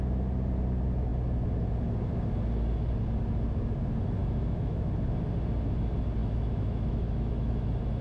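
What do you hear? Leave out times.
Single-engine light aircraft's piston engine and propeller running steadily, heard from inside the cockpit, with the engine note stepping a few times as power is changed on the landing approach.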